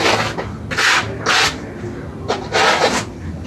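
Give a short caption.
Plastering float scraping over textured rubbed render (Reibeputz) on a wall, in a few separate strokes.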